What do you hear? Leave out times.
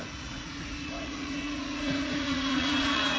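E-flite Pitts S-1S electric RC biplane's motor and propeller humming as it flies past.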